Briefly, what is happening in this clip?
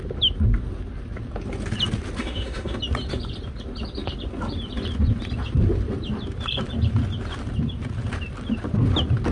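Wyandotte chicks peeping, with scattered light knocks.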